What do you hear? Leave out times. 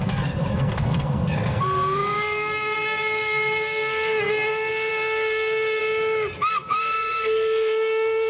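4-4-0 steam locomotive working past with a heavy low rumble.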